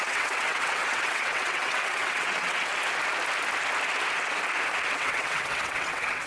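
Audience applauding steadily, the applause dying away near the end.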